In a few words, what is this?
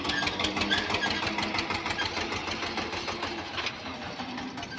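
tractor engine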